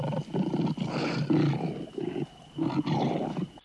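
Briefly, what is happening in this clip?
A lion roaring.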